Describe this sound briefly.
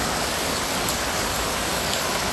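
Steady rain falling on a paved yard, an even hiss of rain on wet ground and puddles.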